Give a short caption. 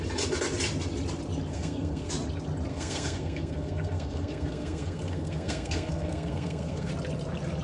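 Portable mini glass furnace running with a steady rushing hum.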